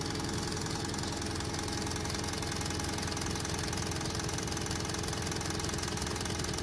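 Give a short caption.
Fuel pumping equipment at a tanker loading rack running steadily while fuel flows through the meter. It makes a low hum with a dense, rapid throb that holds even throughout.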